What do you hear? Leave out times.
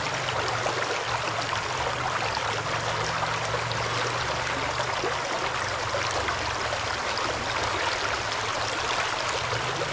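Shallow stream running steadily, with water sloshing and swirling as a gold pan is worked in the current.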